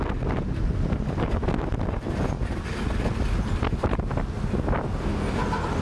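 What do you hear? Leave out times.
Wind buffeting the microphone of a moving motorcycle, with a steady low rumble of engine and road noise from the ride in traffic.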